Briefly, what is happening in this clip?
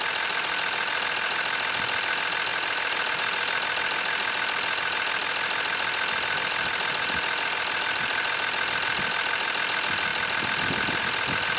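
Audi 3.0 V6 TDI turbodiesel engine idling steadily.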